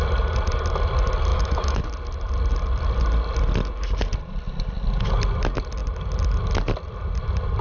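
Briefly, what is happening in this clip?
Wind buffeting a handlebar-mounted GoPro on a road bike rolling along pavement, mixed with road rumble from the tyres, steady, with scattered clicks and rattles throughout.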